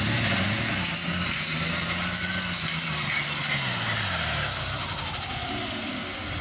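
Super stock pulling tractor's engine running hard under load, with a high whine above it, then dropping in pitch and winding down about four and a half seconds in as the pull ends.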